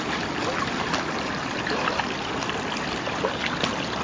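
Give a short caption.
Shallow, muddy creek water trickling and running over mud and debris, a steady rushing with small scattered clicks and splashes throughout.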